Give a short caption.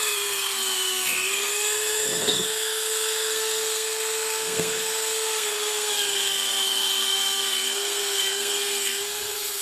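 Dremel rotary tool spinning a soft buffer wheel against a painted wheel hub.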